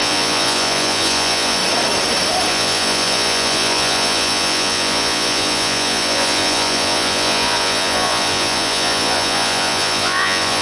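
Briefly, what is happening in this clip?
Referee's pea whistle.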